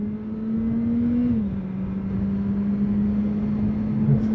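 Honda CBR650R's inline-four engine running at steady, light throttle over rushing wind and road noise. Its note climbs slightly, drops about one and a half seconds in, then holds steady while the overall level builds.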